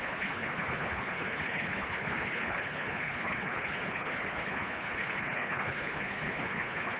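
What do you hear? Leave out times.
Ozone Falls, a tall plunge waterfall, pouring into its pool with a steady rushing roar of falling water.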